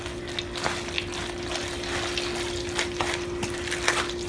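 A spatula stirring mayonnaise-coated pasta salad in a plastic bowl: wet squishing with irregular small clicks and scrapes of the utensil against the bowl. A faint steady hum runs underneath.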